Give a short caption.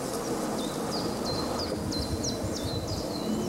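Eurasian blue tit singing.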